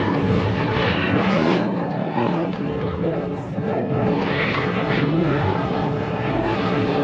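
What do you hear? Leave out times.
Off-road race car engines revving hard, their pitch climbing and dropping again and again.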